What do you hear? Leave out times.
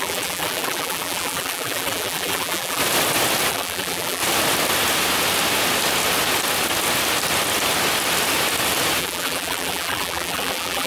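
Steady rain from a thunderstorm falling and hissing, with no distinct thunderclap.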